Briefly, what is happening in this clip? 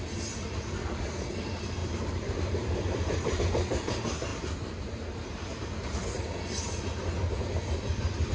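Freight train of grain cars rolling past at track side: a steady rumble of steel wheels on rail, with scattered clacks and short squeals from the wheels.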